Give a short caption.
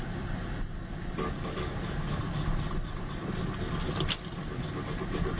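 Car driving on snow-covered roads, heard from inside the cabin: steady engine and road rumble, with a few sharp clicks.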